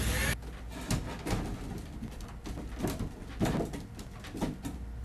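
A rushing hiss that cuts off just under half a second in, then scattered knocks and clunks of shelf panels being handled and set into place.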